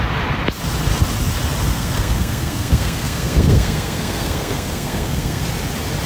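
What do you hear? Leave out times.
Heavy rain driven by strong wind in a storm: a steady dense hiss.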